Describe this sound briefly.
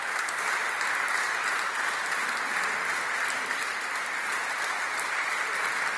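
Audience applauding steadily, a long unbroken round of clapping.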